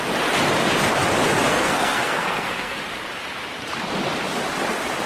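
Ocean waves washing in a steady hiss that swells to its loudest about half a second in, then eases off.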